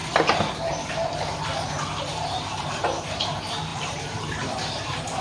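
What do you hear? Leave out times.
Kitchen handling while ground coffee is scooped into a stainless-steel pour-over filter: a few sharp clicks and knocks from a wooden scoop and a glass coffee jar with a bamboo lid.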